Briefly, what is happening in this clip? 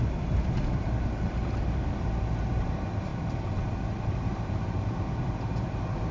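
Steady road and engine noise heard inside a moving car's cabin: a continuous low rumble of the tyres and engine at cruising speed, with a faint steady tone running through it.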